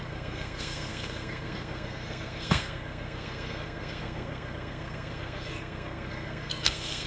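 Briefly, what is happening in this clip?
All-terrain vehicle engine idling steadily. Over it come a few sharp knocks.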